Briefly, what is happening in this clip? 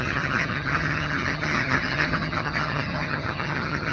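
A large flock of domestic ducks quacking all at once in a dense, continuous chorus of overlapping calls.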